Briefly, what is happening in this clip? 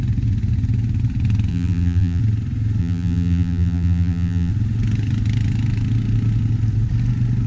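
ATV engine running steadily at low revs over a rough trail.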